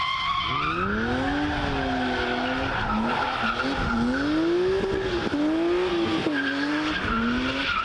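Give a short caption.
BMW E36 M3's 3.0-litre S50B30 straight-six engine revving up and down repeatedly as the car drifts sideways, with a wavering high tyre squeal running underneath.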